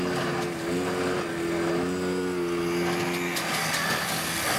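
An engine or motor running with a steady hum that steps slightly up and down in pitch, over a constant rumble. The hum drops away after about three and a half seconds and comes back faintly near the end.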